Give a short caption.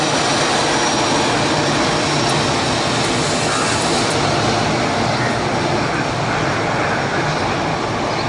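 Steady jet engine noise from an Airbus A320 taxiing, with a few short crow caws over it.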